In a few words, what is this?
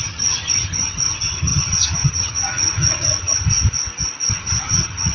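cricket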